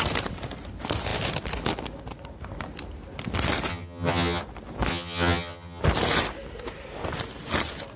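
Bible pages being turned and leafed through: a string of short, irregular paper rustles and flicks.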